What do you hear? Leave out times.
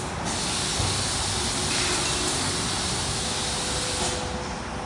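Workshop background noise with a steady high hiss.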